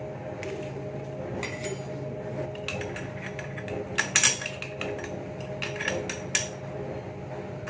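Metal parts and hand tools clinking and clattering as a scooter's CVT drive pulley is fitted by hand and spanners and bolts are picked up off a concrete floor, with the sharpest clinks about halfway through, all over a steady low hum.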